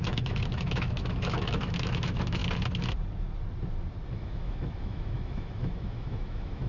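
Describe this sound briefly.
Hailstones and rain pelting a car's roof and windshield, a dense patter of sharp pings over the car's low rumble.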